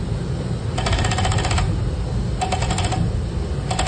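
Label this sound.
sewing machine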